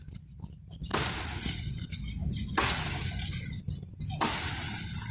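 Four chopping blows into a wooden tree stem, sharp and evenly spaced about a second and a half apart, as a stake is cut down.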